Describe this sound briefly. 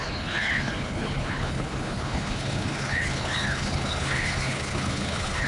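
Crows cawing: many short calls in quick runs, one after another. Underneath runs a faint low steady hum, which fits the small SUV's engine as it drives up and idles.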